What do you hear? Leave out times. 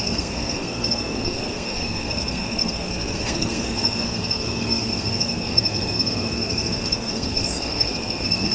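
Crickets trilling steadily in a night-time chorus, one high pitch and one lower pitch going on together without a break. A few faint clicks sound here and there.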